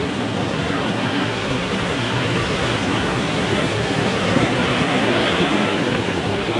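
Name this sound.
ocean waves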